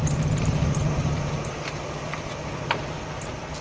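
Camper van driving slowly, heard from inside the cab: a low engine and road rumble that drops off about halfway through, with light rattling clicks.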